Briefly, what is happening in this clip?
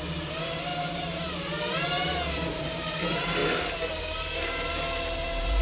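Blade Nano QX micro quadcopter's motors and propellers whining in flight, the pitch wavering up and down as the throttle changes.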